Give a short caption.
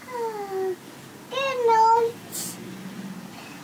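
A toddler's high, drawn-out vocal calls, three in a row, the first and last sliding down in pitch.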